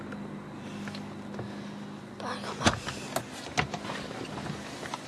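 Car engine idling with a steady low hum that stops about two and a half seconds in. After it, a man's irregular sobbing breaths and sniffs.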